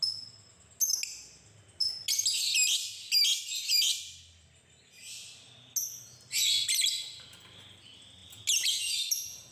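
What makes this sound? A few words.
lovebird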